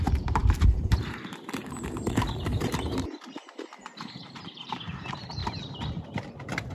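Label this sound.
horse hooves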